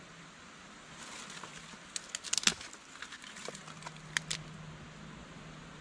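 Thin dry twigs being snapped and handled by hand: a run of sharp cracks and rustling, loudest about two and a half seconds in, with two more snaps about four and a half seconds in.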